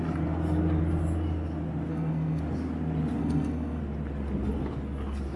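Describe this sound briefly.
A vehicle's engine running steadily, heard from inside the cabin while driving over a sandy dirt track.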